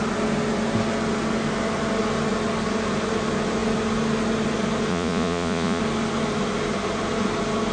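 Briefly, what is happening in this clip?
Steady electrical hum and whir from running equipment, with several steady tones.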